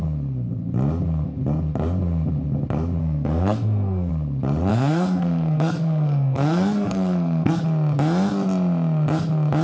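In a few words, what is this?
car exhaust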